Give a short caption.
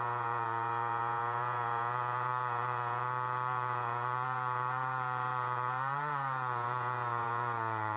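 Homelite Super XL Auto two-stroke chainsaw running at high revs while cutting through a large log.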